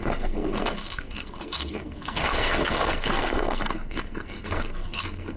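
Two people chewing mouthfuls of butter microwave popcorn: irregular, crisp crunches close to the microphone.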